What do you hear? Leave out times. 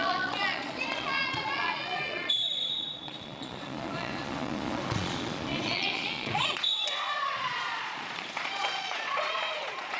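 Volleyball players and onlookers calling and shouting in high voices during a rally, with a few sharp thuds of the ball being struck.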